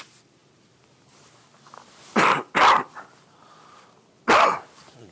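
A man coughing three times into his arm, loud and close to a microphone worn at his throat: two coughs in quick succession about two and a half seconds in, then a third about a second and a half later.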